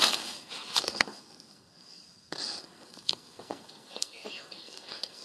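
Scattered short rustling and scraping noises with several sharp clicks, like handling noise close to the microphone.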